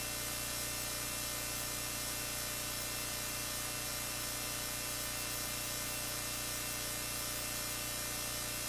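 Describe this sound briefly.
Steady electrical mains hum with a buzz of many overtones and nothing else over it, the empty sound of a silent home-movie film playing through a projector's audio chain.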